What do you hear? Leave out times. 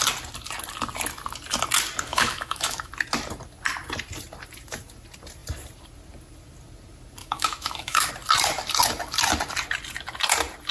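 A Samoyed chewing and biting raw meat, wet chews and sharp crunching bites coming in bursts with a few short quieter pauses.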